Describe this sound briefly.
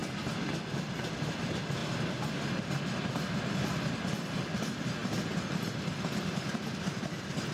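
Long freight train of tank wagons rolling past close by: a steady rumble of wheels on rail, with repeated clicks over the rail joints and a faint steady high-pitched wheel ring.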